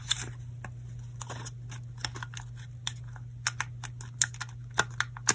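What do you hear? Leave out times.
Small square of origami paper crinkling and crackling in the hands as its corners are folded in to the centre and the creases pressed down.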